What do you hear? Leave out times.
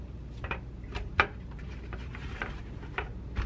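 A stainless-steel tray clinking and clicking as raw beef steaks are handled and blotted with paper towels, with a soft rustle of paper.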